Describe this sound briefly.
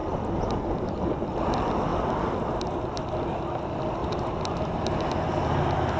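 Wind rushing over the microphone of a camera moving along a road, with road traffic going by.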